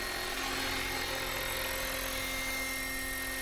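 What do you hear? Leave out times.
1:7 scale Bell 230 RC model helicopter with electric drive flying: a steady high whine from its electric motor and rotor drive over the rotor noise, swelling and fading as it moves about.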